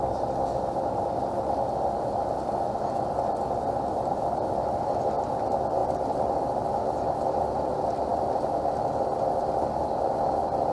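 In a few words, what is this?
vehicle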